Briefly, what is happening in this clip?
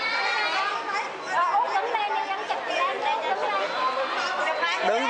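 Several people's voices chattering and talking over one another.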